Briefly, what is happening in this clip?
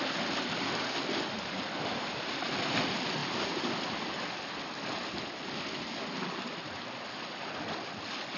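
Small ocean waves lapping and splashing against shoreline rocks.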